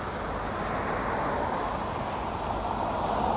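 Steady engine rumble of a large vehicle running close by, mixed with street traffic noise, growing a little louder near the end.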